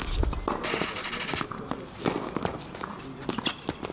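Tennis rally on a hard court: sharp pops of the ball off the strings and its bounces on the court, with footsteps and a brief shoe scuff about a second in. The loudest pop comes a little past two seconds in.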